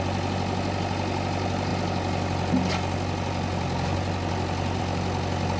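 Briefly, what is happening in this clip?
Diesel engine idling steadily with a low, even hum, broken by a few short clunks.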